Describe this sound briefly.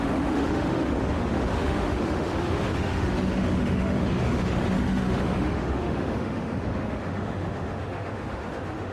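A deep, steady vehicle rumble under blowing wind.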